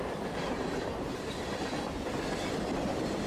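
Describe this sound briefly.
Mixed freight train of boxcars and centerbeam lumber flatcars rolling past close by at speed. A steady, loud rumble of steel wheels on rail, with repeated clicking and clattering as the wheel sets cross rail joints.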